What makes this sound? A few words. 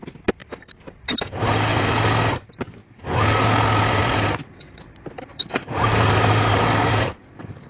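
metal lathe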